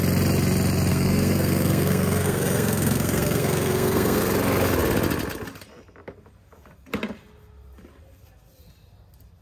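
Petrol engine of a Ferrex 20-inch self-propelled lawn mower running steadily, then shut off about four and a half seconds in and running down to a stop within a second. A single short knock follows about two seconds later.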